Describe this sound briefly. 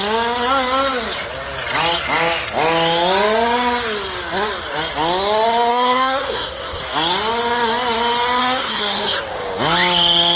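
Losi Mini WRC radio-controlled rally car's electric motor and gear drive whining, the pitch rising and falling over and over as the throttle is opened and let off through the corners.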